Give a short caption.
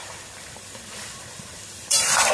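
A spatula scraping and stirring chicken pieces in a wok with a faint sizzle underneath, in two bursts.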